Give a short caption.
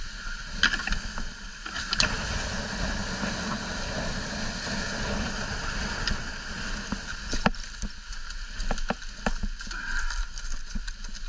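Wind buffets the microphone with a steady low rumble. Over it come several bursts of quick strokes and crackling as a hand pruning saw cuts through dry dead palm fronds and fibre.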